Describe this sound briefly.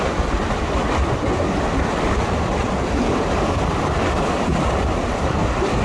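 Strong wind buffeting the microphone, over the steady wash of sea water against a concrete tetrapod breakwater.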